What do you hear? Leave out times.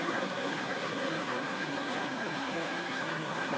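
Steady machine drone holding several constant tones without change.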